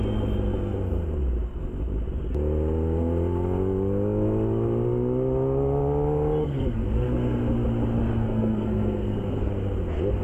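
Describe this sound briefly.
Kawasaki ZX-10R inline-four engine through an SC Project CRT aftermarket exhaust, pulling hard while riding: the revs climb and fall back repeatedly as it works through the gears.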